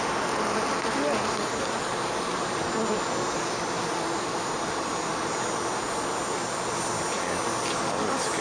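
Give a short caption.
Honey bees humming at a hive entrance, with a few short, louder buzzes.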